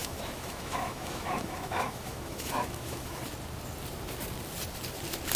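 Young dogs playing, giving a few faint, short yelps, with scuffling paws and clicks on dry ground; a brief cluster of louder clicks comes near the end.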